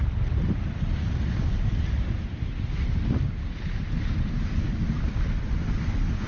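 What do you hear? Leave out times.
Breaking surf and whitewater rushing around a kayak paddled through the surf zone, heard close up with wind buffeting the microphone.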